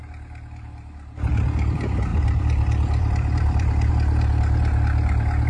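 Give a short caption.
2020 C8 Corvette's 6.2-litre LT2 V8 idling with a steady, deep note.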